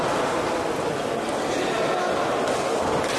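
Steady hall ambience of a boxing bout in a sports hall, with faint distant voices.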